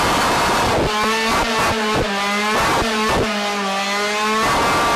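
Stage6-tuned two-stroke scooter engine revving hard during a burnout, its note repeatedly breaking off and coming back as the throttle is worked, then holding one steady high note from about four and a half seconds in while the rear tyre spins.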